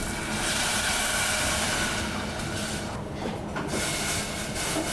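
White wine poured into a hot saucepan of shallots frying in butter: a sharp hiss and sizzle as the wine hits the fat, loudest in the first couple of seconds, then settling down as the liquid starts to simmer.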